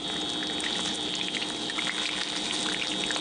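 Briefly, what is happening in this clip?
Starch-coated flounder fillets sizzling in hot oil in a frying pan as they shallow-fry.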